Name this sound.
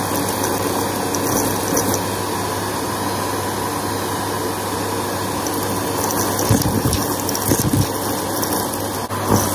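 vacuum cleaner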